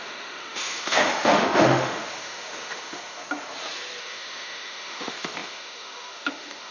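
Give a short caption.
Automatic inline overflow bottle filler running.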